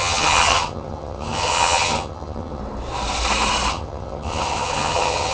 Sound effects > Objects / House appliances
CMPTKey-Blue Snowball Microphone Logitech M185 Mouse, Sliding Nicholas Judy TDC
A Logitech M185 computer mouse sliding.
logitech-m185, computer, foley, logitech, Blue-Snowball, Blue-brand, mouse, slide